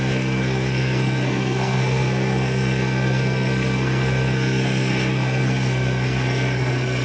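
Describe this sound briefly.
Fishing boat's outboard motor running steadily and loud, a constant even drone with no change in speed.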